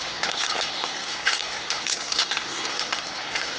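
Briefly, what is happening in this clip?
Grape vine leaves rustling and scattered light ticks and taps.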